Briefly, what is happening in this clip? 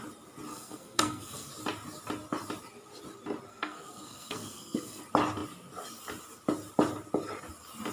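A wooden spatula scrapes and knocks against a nonstick pan while thick mango burfi mixture is stirred and folded, in irregular strokes. The mixture has cooked down to the stage where it gathers into a ball and no longer sticks to the pan.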